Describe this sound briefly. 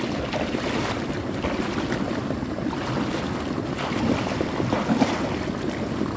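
Water sloshing and splashing continuously, with irregular sharp splashes or knocks.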